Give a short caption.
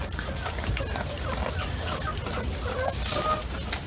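Nigerian dwarf goats pulling at and chewing hay.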